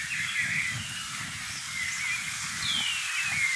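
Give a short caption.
Several shining cuckoos calling to each other: clear whistled notes that slide down in pitch, heard about half a dozen times, over a busy twittering of short chirps.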